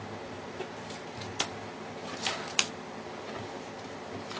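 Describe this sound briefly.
Tarot cards being slid out of a fanned spread and laid down on a cloth-covered table.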